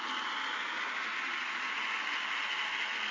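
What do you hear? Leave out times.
Model train running along the track, heard close up from on board: a steady whirr of the small electric motor and gearing with wheel noise, its whine sliding up and down in pitch as the speed changes.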